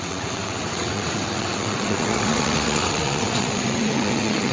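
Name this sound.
truck engine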